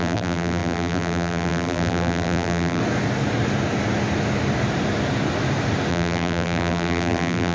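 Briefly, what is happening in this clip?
MTR Tsuen Wan line M-Train leaving the station, heard from the platform as a steady rumble with a faint hum.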